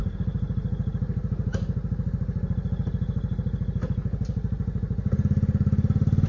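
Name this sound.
motorcycle engine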